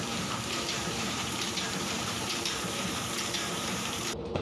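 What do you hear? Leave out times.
Two-colour offset printing press running steadily: a dense, continuous mechanical clatter with many quick clicks over a constant hum.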